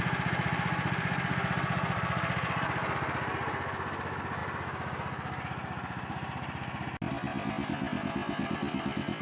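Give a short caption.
Walk-behind mini tractor's small engine running steadily under load as its rotary tiller works the soil.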